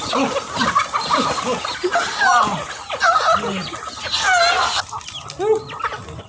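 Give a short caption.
Chickens squawking and clucking in alarm, caught under a thrown cast net.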